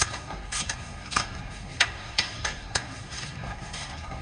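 A wrench turning a nut on an exhaust pipe flange stud, making irregular sharp metal clicks and clinks. The loudest clink comes about two seconds in.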